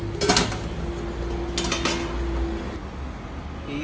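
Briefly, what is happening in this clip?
Kitchen background noise.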